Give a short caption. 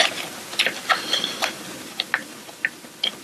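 Small irregular plastic clicks and taps as fingers handle a Raspberry Pi case and push a microSD card into its card slot.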